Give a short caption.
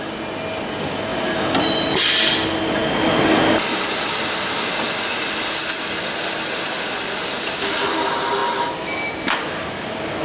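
Automatic bar-handling machine (tube unloader) running: a loud, steady hiss that cuts off and comes back abruptly several times, with a few sharp clicks and knocks.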